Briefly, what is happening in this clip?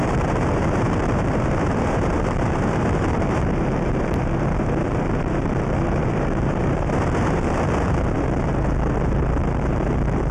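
Loud, steady drone of a single-engine light aircraft's piston engine and propeller heard from inside the cabin, mixed with wind rush.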